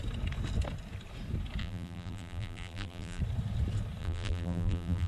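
Wind buffeting the microphone of a camera on a moving road bike, with its tyres rolling over a dry dirt road. A few short clicks and rattles come from gravel and the bike.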